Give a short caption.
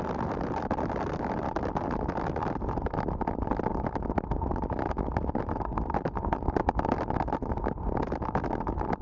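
Steady rushing of wind over an action camera's microphone on a mountain bike ridden fast, mixed with the rumble of knobby tyres rolling over a gravel dirt road.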